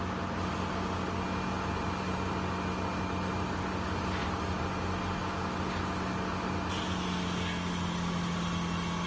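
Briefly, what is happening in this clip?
Circular sawmill running with a loud, steady drone from the blade and its drive.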